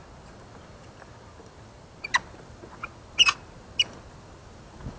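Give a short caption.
Light clicks and taps of the gradiometer's plastic sensor housing being handled and fitted onto its staff mount.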